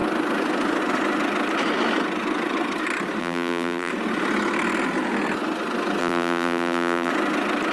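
Tractor engine running at a steady idle, the engine sound of a toy tractor, thin and without a low rumble.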